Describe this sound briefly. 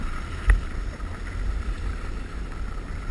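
Wind rumbling on a pole-held camera's microphone and skis sliding over snow during a downhill run.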